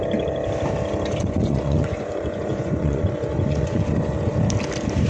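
A boat engine running steadily with a constant hum, mixed with wind buffeting the microphone.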